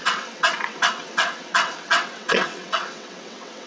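Computer mouse scroll wheel clicking as the document is scrolled: a faint, even run of about eight clicks, roughly two to three a second, one a little louder near the end, stopping about three seconds in.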